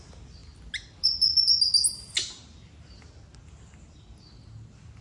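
A high-pitched animal call: a rising chirp about a second in, then about a second of shrill, squeaky notes, ending in a quick falling squeak.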